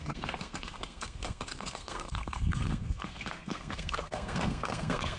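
Horses' hooves clip-clopping on a stony dirt trail, a stream of sharp, irregular clicks and knocks.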